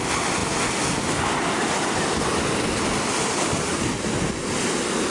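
Ocean surf breaking and washing up the beach in a steady rush, with wind buffeting the microphone. The surf swells a little about one and a half seconds in.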